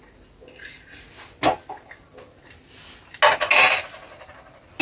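A few knocks and a short clatter of a hard bel (wood apple) and its shell pieces being handled on a steel plate, the loudest clatter a little past the middle.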